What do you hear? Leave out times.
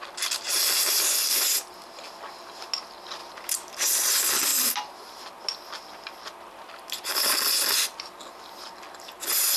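Ramyun noodles slurped in several short, loud bursts, with chewing and soft crunching between them.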